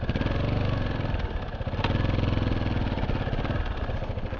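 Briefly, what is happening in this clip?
Motorcycle engine running.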